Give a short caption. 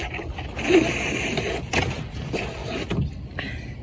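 Cardboard shipping box being handled as a wrapped poster is pulled up out of it: rustling and scraping of cardboard and wrapping.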